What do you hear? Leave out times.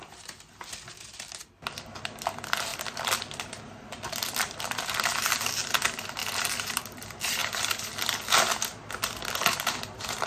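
Plastic food packaging crinkling and rustling as hands unwrap a packaged tray of fresh noodles, with some tearing.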